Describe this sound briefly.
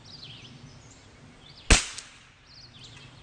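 Two single shots from a .22 LR bolt-action rifle, each a sharp crack.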